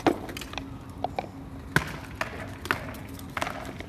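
A few scattered sharp knocks and clacks, the loudest about two seconds in, over a faint steady hum.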